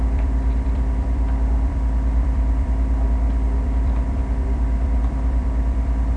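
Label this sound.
electrical hum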